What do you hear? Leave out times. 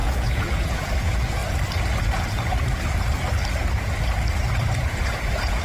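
Shallow river water running over stones in a steady, unbroken rush.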